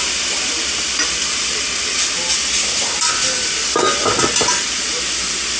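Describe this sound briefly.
Casserole sizzling under the lid of a stainless steel Saladmaster brazier.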